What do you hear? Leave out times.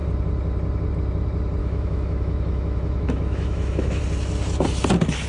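Idling engine humming steadily throughout.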